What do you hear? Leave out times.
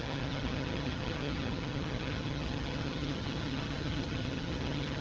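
A GE AC44i diesel-electric locomotive approaches with a steady rumble.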